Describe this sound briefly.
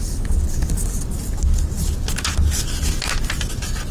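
A sheet of origami paper being folded and creased by hand: scattered crisp rustles and scrapes of paper, with soft thumps of the hands on the table.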